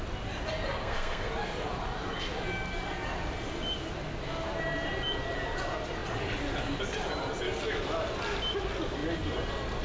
yokohama, train station, ticket machine
At the central train station - the sound of the ticket machines and money coins.
international city scapes - topographic field recordings and social ambiences